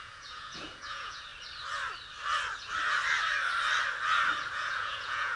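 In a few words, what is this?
bird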